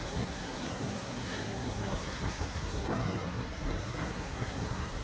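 Ocean surf breaking and washing up the beach, mixed with wind buffeting the microphone: a steady, loud rushing noise.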